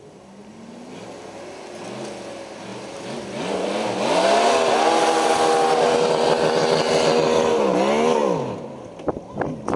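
Pickup truck engine revving hard under load while a stuck truck is pulled out of a muddy pond: the engine note climbs, holds high for about four seconds, then drops away. A few sharp knocks come near the end.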